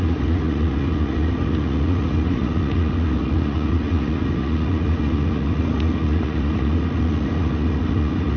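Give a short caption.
Orion VII Next-Gen transit bus heard from inside the cabin.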